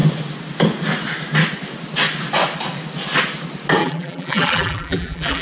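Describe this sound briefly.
About a dozen irregular metal knocks and clanks from work on a Ford Five Hundred's front lower control arm and steering knuckle.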